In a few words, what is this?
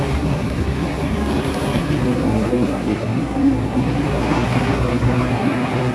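engine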